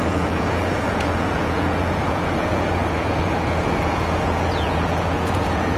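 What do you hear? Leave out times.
Steady low hum under a constant rush of noise.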